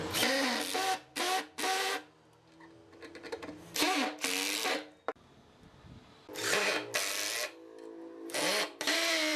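Cordless drill/driver running in repeated short bursts, its motor pitch rising and falling as it works screws into wooden blocks, with short quiet pauses between bursts.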